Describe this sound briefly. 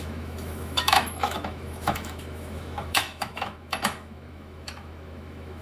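A scattering of light metallic clicks, taps and clatters at irregular intervals as a metal flat strap is handled and set against the front of a metal battery rack, over a steady low hum.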